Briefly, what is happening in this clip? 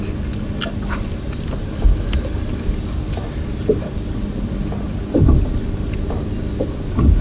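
Steady low rumble around a small fishing boat sitting on the water, with a few sharp clicks and several dull thumps on the hull or deck.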